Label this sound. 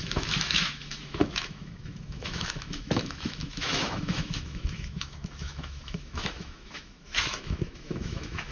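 footsteps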